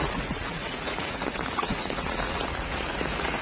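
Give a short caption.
Heavy monsoon rain falling steadily.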